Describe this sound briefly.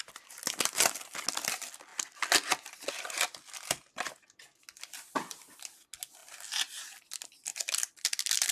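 Foil card-pack wrappers being torn open and crinkled by hand, in repeated irregular bursts with a few short pauses, as packs of Topps Finest soccer cards are ripped.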